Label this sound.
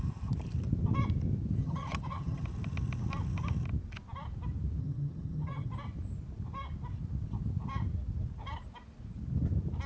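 chicken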